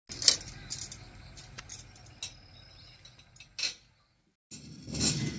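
Plastic Rummikub tiles clicking and clinking, a handful of sharp clicks over a faint low hum. Near the end it cuts to a louder, steadier background noise.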